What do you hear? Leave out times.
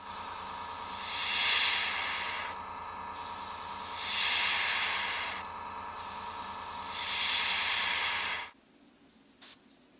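Airbrush hissing as it sprays paint.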